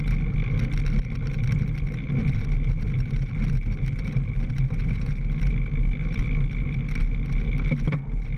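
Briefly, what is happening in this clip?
Mountain bike ridden fast over a dirt trail, heard from a camera mounted low on the front fork: a steady rumble from the knobby front tyre on the ground, with frequent clicks and knocks as the bike rattles over bumps.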